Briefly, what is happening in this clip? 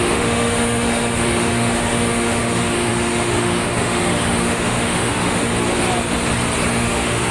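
Ship's engine-room machinery running steadily: a loud, even drone with a constant hum of several steady tones.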